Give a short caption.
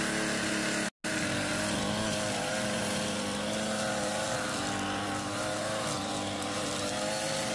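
Ryobi 25cc two-stroke string trimmer engine running fast.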